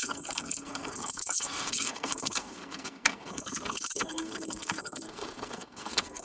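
Insulation cutting knife sawing through a polyiso rigid foam board: a run of scratchy back-and-forth strokes with short breaks between them.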